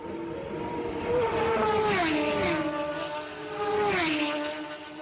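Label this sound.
racing motorcycle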